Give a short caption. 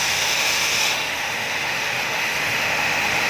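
Table saw ripping planks lengthwise.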